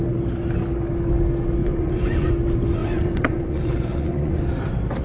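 The sportfishing boat's machinery runs as a steady low drone. A constant hum rides over it and drops out about four and a half seconds in, and a few faint clicks are heard.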